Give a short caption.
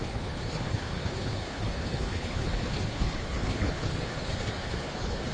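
Steady rush of wind on the microphone from a moving vehicle, with road and traffic noise underneath.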